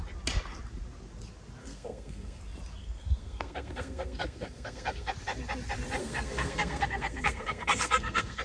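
Puppy panting quickly and evenly, most clearly in the second half.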